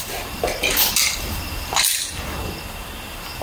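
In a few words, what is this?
gunshot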